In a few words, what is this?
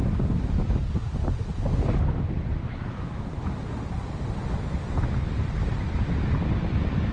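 wind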